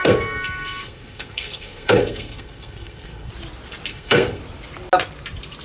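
Cleaver chopping bone-in wild boar meat on a wooden log chopping block: three heavy strikes about two seconds apart, then a lighter one.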